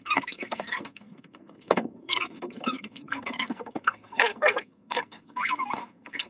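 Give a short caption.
A child's voice making many short, high-pitched squeals and giggles in quick succession, each sliding up and down in pitch.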